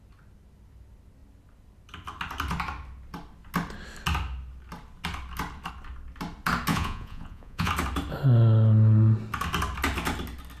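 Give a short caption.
Typing on a computer keyboard.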